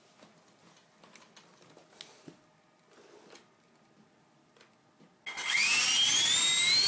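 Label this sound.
ducted fan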